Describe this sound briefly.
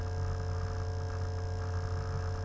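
Steady electrical hum with several constant tones, the background noise of the recording setup.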